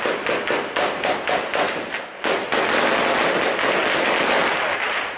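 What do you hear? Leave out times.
Heavy automatic gunfire from an armed clash: rapid shots in long, overlapping bursts, echoing.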